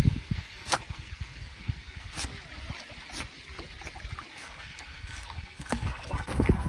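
A miniature dachshund paddling through shallow water, with light splashing and lapping and scattered small clicks over a low rumbling noise. About a second before the end the sound changes to a louder rumble.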